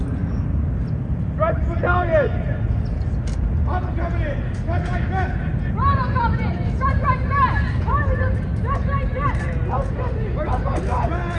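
Distant shouted drill commands, several voices calling out in turn across an open field, over steady low background noise. These are the platoon commanders' commands to align their ranks (dress right, dress).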